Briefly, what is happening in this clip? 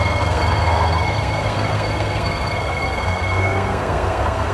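Outdoor background noise beside an empty railway track: a steady low rumble throughout.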